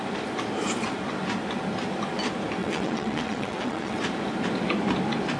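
Close-up eating sounds of a person chewing yakisoba noodles with cabbage and menma: a string of small irregular clicks and smacks from the mouth, over a faint steady hum.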